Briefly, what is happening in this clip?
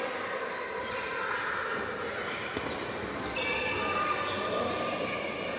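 Badminton doubles rally in a large sports hall: sharp strikes of rackets on the shuttlecock and players' shoes on the court, with voices in the hall.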